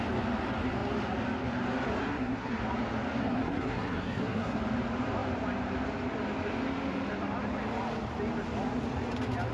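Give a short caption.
A pack of street stock race cars running hard on a dirt speedway oval. The mass of engines goes on loudly and without a break, swelling and easing as the cars go through the turns.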